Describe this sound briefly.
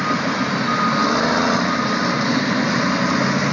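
Heavy diesel earthmoving machine, a beach bulldozer, running steadily and close.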